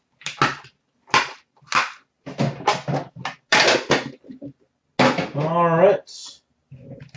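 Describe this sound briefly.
Rapid, irregular clicks and knocks of a metal trading-card tin being handled and opened, its lid taken off and the card box inside lifted out.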